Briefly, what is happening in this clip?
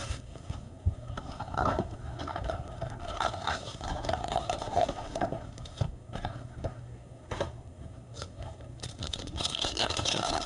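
Foil trading-card pack wrapper crinkling as it is torn open by hand, and cards rustling and sliding as they are handled, in irregular bursts with small clicks.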